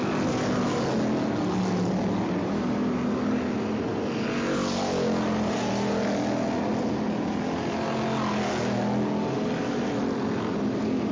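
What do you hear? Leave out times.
Several dirt-track stock cars racing around a clay oval, their engines running hard under throttle.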